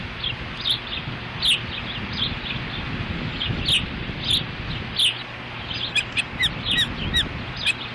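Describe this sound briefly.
Ospreys calling from the nest.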